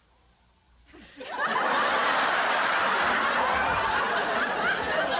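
Audience laughter from many people at once, starting about a second in, swelling quickly and holding.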